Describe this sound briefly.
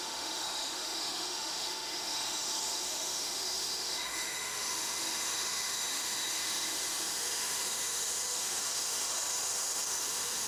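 Circular saw bench ripping a long softwood timber lengthwise, the blade running continuously through the wood. Its pitch and level shift abruptly several times.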